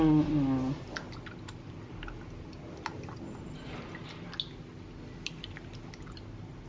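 Soaked wheat-flour dough being squeezed and kneaded by hand under milky water in a steel bowl, pressing out the wheat milk: faint wet squelching and sloshing with scattered small clicks and drips.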